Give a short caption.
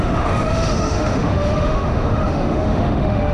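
Electric go-kart's motor whining, heard from on board, its pitch rising and falling with speed through the corners over a steady noisy rumble from the kart.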